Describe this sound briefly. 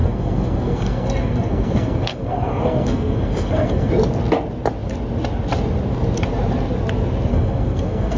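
Restaurant dining-room sound: indistinct diners' voices and occasional clinks of cutlery on plates over a steady low rumble.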